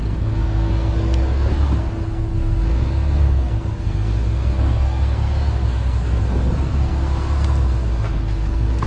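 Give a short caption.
Ford Bronco Sport driving over a rocky dirt trail, heard from a camera mounted on the outside of the car: a steady low rumble of engine and tyres with a constant hum, broken by a few sharp knocks.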